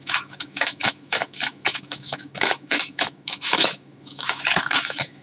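A deck of tarot cards being shuffled and handled by hand: a quick, uneven run of light card snaps and rustles, several a second, with a brief pause near the end.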